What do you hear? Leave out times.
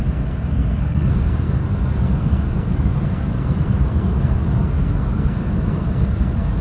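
Steady low rumble of a car driving through a road tunnel, heard from inside the cabin: tyre and engine noise at cruising speed.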